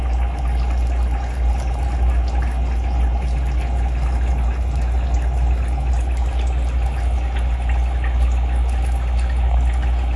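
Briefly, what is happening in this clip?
Aquarium aeration: an air line driving a sponge filter in a fry container, with light bubbling and trickling water over a steady low hum.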